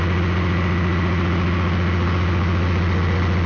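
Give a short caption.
Bulldozer diesel engine running at a steady, unchanging speed, a loud deep hum with no rise or fall in pitch.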